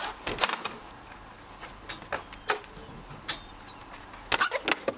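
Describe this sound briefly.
Metal clanks and knocks of a horse trailer's latches, chains and padded divider being handled.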